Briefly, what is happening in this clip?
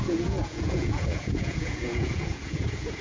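Indistinct voices talking at a distance, over an irregular low rumble and a faint steady high hum.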